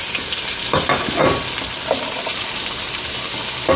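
Food frying in oil in a pot, a steady sizzle, with a utensil knocking against the pan: three sharp knocks about a second in and another near the end.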